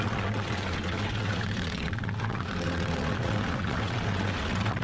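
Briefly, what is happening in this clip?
A tractor-driven wood chipper running steadily: a loud, even engine drone under a broad mechanical rush.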